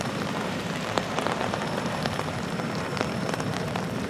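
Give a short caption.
Double-stack intermodal container cars rolling past.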